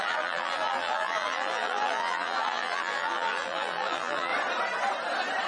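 Studio audience chattering and laughing, many voices overlapping in a steady crowd hubbub.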